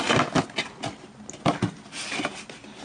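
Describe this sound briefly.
Hands handling a thin cardboard box and printed cards: irregular rustles, scrapes and light knocks as items are worked out of the box.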